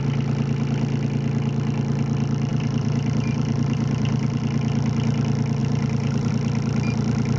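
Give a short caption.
Caterpillar 302.7D CR mini excavator's Yanmar diesel engine idling steadily just after a cold start.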